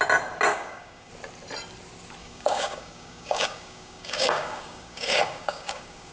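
Knife chopping cooked, squeezed-out broccoli rabe on a wooden cutting board: about seven separate strokes at an uneven pace, the strongest a little past halfway.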